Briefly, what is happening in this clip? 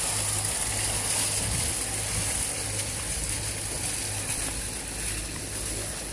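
Marina ambience: a steady low hum with a constant hiss.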